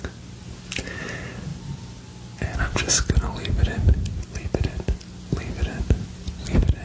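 Close-up ASMR whispering mixed with hand movements right against the microphone. From about two and a half seconds in until near the end come soft rustling, crackling brushes and low bumps.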